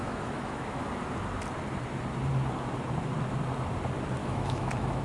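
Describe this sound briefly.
Steady road traffic and engine noise.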